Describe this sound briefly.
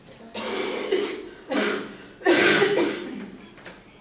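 A person coughing.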